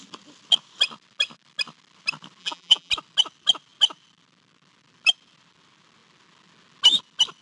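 Bald eagle calling: a quick run of about eleven sharp, high chirps, then a single chirp, then three more near the end.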